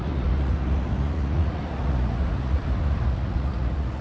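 Steady low outdoor rumble with an even hiss above it and no distinct events.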